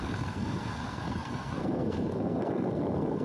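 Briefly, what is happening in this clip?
Volvo truck's diesel engine running as the tractor unit and its two trailers move slowly past.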